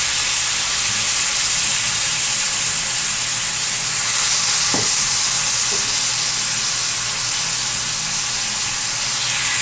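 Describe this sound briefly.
Chicken pieces sizzling in a hot aluminium wok, the sizzle slowly dying down.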